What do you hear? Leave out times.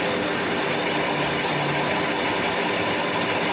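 Metal lathe turning a PTFE (Teflon) cylinder while the cutting tool takes a pass.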